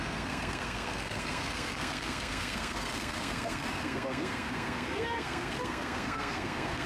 Skwer 1 Dywizji Pancernej WP, Warszawa, Pologne - Multimedialne Park Fontann (d)
Multimedialne Park Fontann (d), Warszawa
Warsaw, Poland